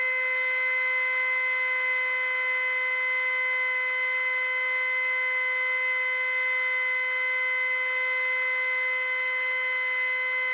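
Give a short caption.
A loud, steady buzzing tone that holds one pitch without change.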